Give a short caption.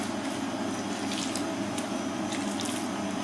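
Hands rubbing and pressing seasoning into raw deboned chicken legs on a wooden board: scattered small wet clicks and smacks of fingers on the meat, over a steady low hum.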